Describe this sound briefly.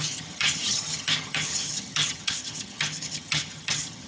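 Chalk writing on a blackboard.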